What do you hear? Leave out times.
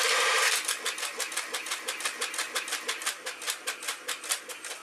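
HP all-in-one printer making a copy.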